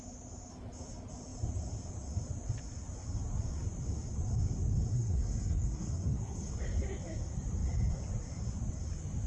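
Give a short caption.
Insects chirring steadily at a high pitch.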